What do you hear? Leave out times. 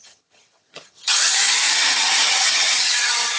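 Angle grinder cutting into the thin sheet steel of an oil drum: a steady high whine with a harsh scraping edge.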